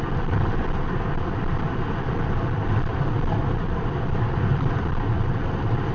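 Steady rumble of tyre and wind noise from a car travelling at highway speed, picked up by its dashcam.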